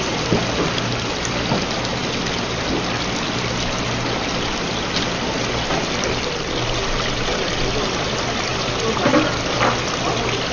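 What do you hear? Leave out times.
Water pouring and bubbling steadily into an aerated live-fish tank, over a low steady hum.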